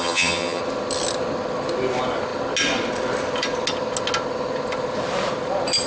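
Scattered metallic clicks and clinks of hand tools: a socket ratchet and a combination wrench working a bolt on a car's rear suspension arm, in short strokes, with a few clicks coming in quick pairs.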